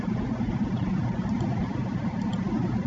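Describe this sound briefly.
Steady low background rumble with no speech, like a motor or engine running in the background.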